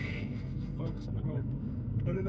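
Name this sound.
car interior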